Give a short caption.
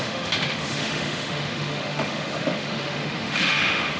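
Steady hum and hiss of a large gym room.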